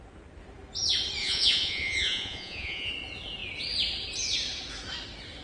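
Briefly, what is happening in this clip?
Birds calling in a rapid run of overlapping whistled notes, each falling in pitch. The calls come in two bouts.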